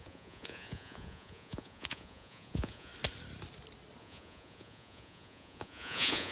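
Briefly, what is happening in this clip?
Scattered small clicks and taps, about ten of them at uneven intervals, against a quiet background: handling noise picked up by the phone's microphone.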